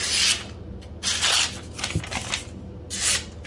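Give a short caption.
Sharp D2 steel knife blade slicing through a sheet of paper in several short, crisp swishes.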